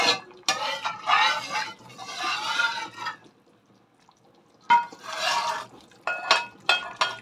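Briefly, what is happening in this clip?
Beef broth ladled and poured, splashing in several bursts.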